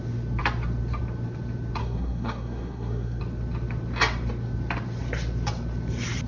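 Scattered light clicks and taps of the aluminium and plastic parts of a retractable banner stand base being handled, the loudest about four seconds in, over a steady low hum.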